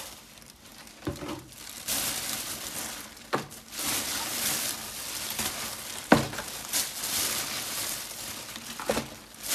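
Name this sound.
leaves rustling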